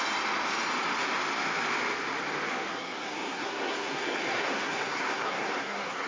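Steady city street noise of traffic, an even rushing hiss with no distinct events, dipping slightly about two and a half seconds in.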